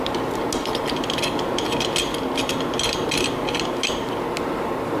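Microphone stand being adjusted by hand, with the UMIK-1 measurement mic being set in place: a run of faint, irregular clicks and rattles from its clamp and fittings, which stops about four seconds in.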